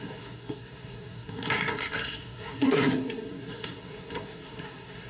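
Small acoustic guitar being picked up and handled: a few light knocks, then a louder bump about two and a half seconds in that sets its open strings ringing briefly.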